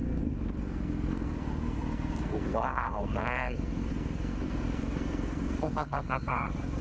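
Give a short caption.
Kawasaki Z900 inline-four engine running steadily under way, with wind noise on the camera microphone.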